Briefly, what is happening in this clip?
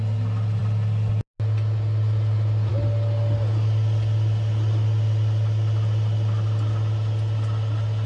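Tronxy XY2 Pro 3D printer running: a loud steady low hum.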